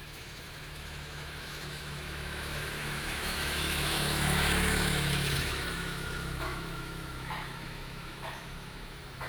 太麻里街74-78號, Tavualje St., Taimali Township - Small town street
Morning street, Traffic sound, Bird cry, Seafood shop, Small town street
Binaural recordings, Sony PCM D100+ Soundman OKM II
Taitung County, Taiwan, 13 April 2018